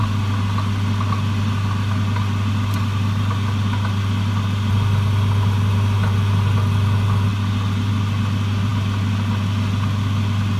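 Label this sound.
lathe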